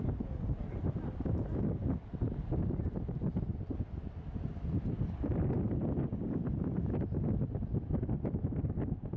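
Wind buffeting the microphone: a loud, gusting low rumble that rises and falls.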